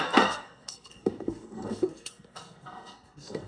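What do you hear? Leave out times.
Cutlery clinking and scraping against a dish as spaghetti is cut up, a run of sharp, irregular clinks.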